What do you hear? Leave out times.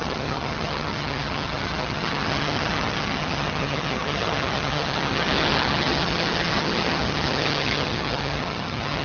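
Sea surf breaking and washing against the rocks at the foot of a seawall.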